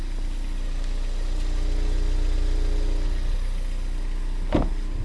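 A steady low mechanical hum with a faint droning tone that swells in the middle, then a single clunk about four seconds in as the Ford Escape's rear door is unlatched and swung open.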